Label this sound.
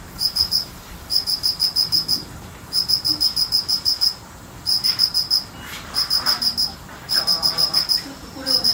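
insect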